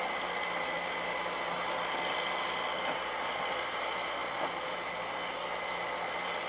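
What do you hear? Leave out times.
Hitachi EX120 hydraulic excavator's diesel engine and hydraulics running under working load, the note shifting up and down as the arm and bucket move.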